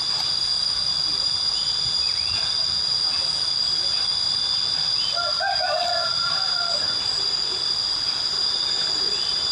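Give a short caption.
A steady chorus of insects trilling, several high continuous tones at once.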